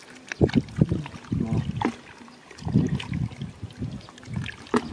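Hands sloshing and squelching in shallow muddy water and wet mud, in irregular splashy bursts with a few sharp clicks.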